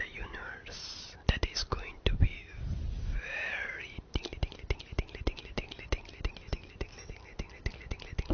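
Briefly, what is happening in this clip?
Close-microphone ASMR sounds with an empty glass jar: first a faint steady hum with two slow breathy swells.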